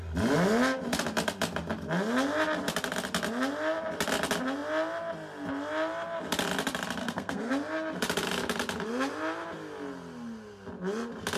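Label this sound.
car exhaust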